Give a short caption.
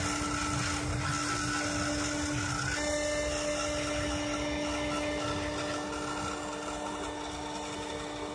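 Handheld rotary tool spinning steadily as the spindle of a homemade CNC engraver while it cuts lettering into a clear plastic sheet, a high motor hum. Higher whining tones from the laser-printer stepper motors shift a few times as the axes move the work.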